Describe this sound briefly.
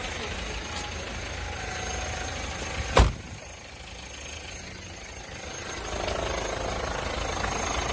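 Hyundai Santa Fe's engine idling, a low steady rumble.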